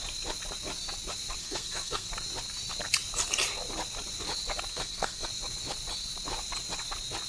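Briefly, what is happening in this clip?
Close-miked eating sounds: wet chewing and lip smacking of rice, tin fish and silkworm pupae, with fingers squishing and mixing food on the plate. A steady high-pitched insect trill, like crickets, runs underneath.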